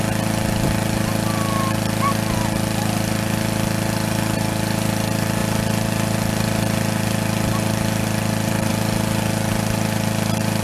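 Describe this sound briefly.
Walk-behind gasoline lawn mower engine running steadily at a constant speed while the mower stands still, not cutting.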